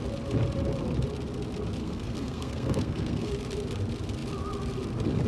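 Car driving on a wet road, heard from inside the cabin: a steady low rumble of tyres and engine, with rain hitting the windshield.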